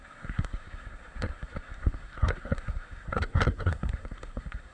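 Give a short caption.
Bicycle rolling down a dirt and gravel trail: tyre noise on the loose surface with frequent knocks and rattles as the bike jolts over bumps, plus wind rumble on the mounted camera's microphone.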